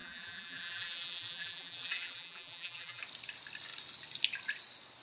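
A carbonated drink poured into a stemmed glass and fizzing, a faint hiss of bubbles with small scattered crackles, after a light click near the start.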